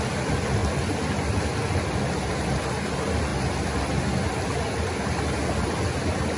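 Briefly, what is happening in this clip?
River water flowing and rushing steadily.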